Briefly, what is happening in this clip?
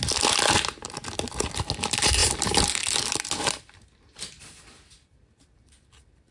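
Trading-card pack wrapper being torn open and crinkled.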